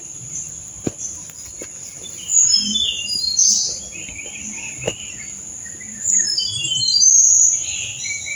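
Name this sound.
birds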